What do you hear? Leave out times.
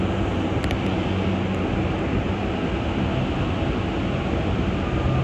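Rubber-tyred Mexico City Metro Line 2 train running, a steady rumbling noise with a low hum.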